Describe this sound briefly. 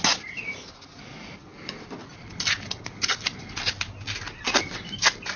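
Small electric rotary tool polishing a knife blade at high speed with light pressure.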